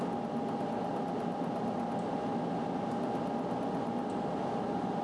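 Sunstone Orion LZR 100 benchtop laser welder firing pulses at porosity in a white gold ring casting: two runs of rapid high ticks, about ten a second, over a steady fan-like hum with a constant tone.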